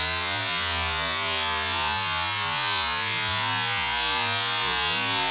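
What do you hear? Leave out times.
A small motor buzzing over a steady hiss.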